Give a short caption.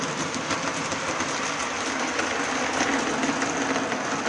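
HO-scale model ballast train, two model BB 66000 diesel locomotives hauling a long rake of hopper wagons, rolling along the layout track with a steady rattling hiss of wheels and motors.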